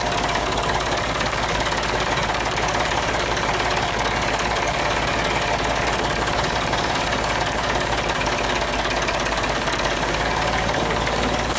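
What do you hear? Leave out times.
Old tractor engine running steadily while working its front loader.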